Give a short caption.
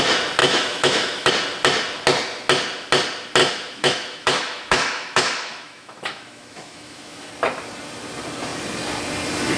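Hammer striking a bearing driver to seat a new bearing into a Pottinger Terra Disk hub.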